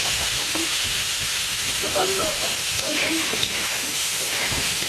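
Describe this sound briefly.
Green mango slices sizzling in hot oil in an aluminium wok, stirred and turned with a metal spatula that scrapes the pan.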